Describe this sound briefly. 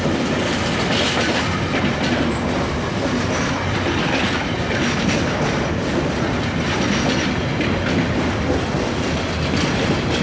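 Freight train of container flat wagons and sliding-wall boxcars rolling past close by in a steady, unbroken run, wheels clattering over the rails.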